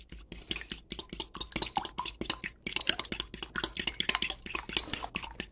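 A fork whisking raw eggs in a bowl: a fast run of light clicks as the tines strike the sides of the bowl. Near the end it cuts to butter sizzling in a hot frying pan, a steady hiss.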